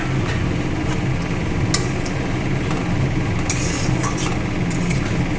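A metal spatula clinks and scrapes against a wok a few times as fried eggs are stirred into a curry, over a steady low mechanical hum.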